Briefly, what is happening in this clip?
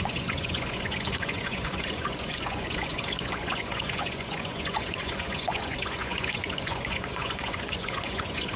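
Water trickling and pouring over rocks in a small mountain waterfall and stream: a steady, fairly quiet splashing with many small drips.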